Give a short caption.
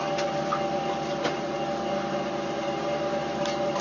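A kitchen knife cutting through rolled dough logs and knocking on a plastic cutting board in irregular sharp strikes, over a steady mechanical hum.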